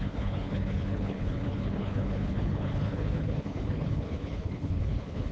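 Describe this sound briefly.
Car engine running steadily at low speed, with road and wind noise heard from inside the car.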